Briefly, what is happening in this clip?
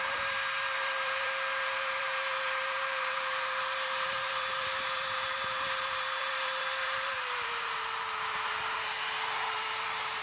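Electric drill spinning a carbide tile-and-glass bit into 1/8-inch steel tubing.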